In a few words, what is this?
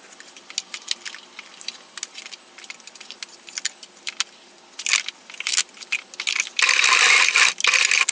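sewing machine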